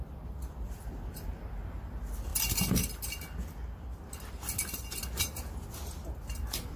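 A dog nosing and mouthing a fish toy on dry grass and twigs: scattered light clicks and rustles, with one sharp knock about two and a half seconds in.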